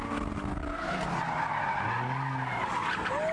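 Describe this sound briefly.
Nissan 350Z drift car's engine revving hard during a tandem drift, heard from inside the cabin, with the tyres squealing and skidding. The revs climb and fall again and again, dropping deeply several times as the car changes direction.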